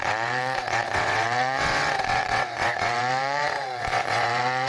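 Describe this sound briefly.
Two-stroke chainsaw running at high revs as it cuts into the trunk of a large bayur tree, its pitch sagging and recovering as the bar loads in the wood.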